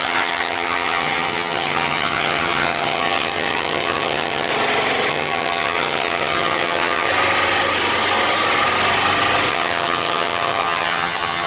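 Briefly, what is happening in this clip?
A small engine running steadily, a constant mechanical drone that does not change for the whole stretch.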